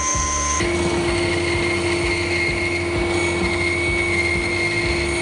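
Homemade band saw running, its blade cutting a birch plywood board. It is a steady whine, and its pitch changes abruptly about half a second in.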